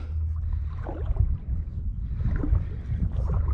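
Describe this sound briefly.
Wind rumbling on the microphone, with shallow lake water lapping and sloshing around a wading angler's legs.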